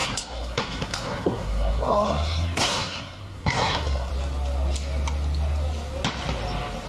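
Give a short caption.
Break-action shotguns firing at clay targets on a trap range.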